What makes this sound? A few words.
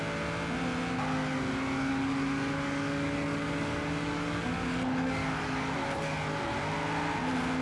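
race car engine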